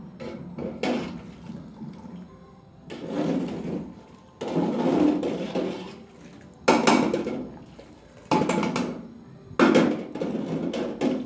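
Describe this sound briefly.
Metal kitchenware being handled.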